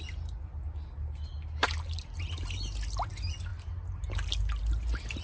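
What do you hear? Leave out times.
Water splashing and dripping in a small plastic pond as a Muscovy duckling swims and dabbles.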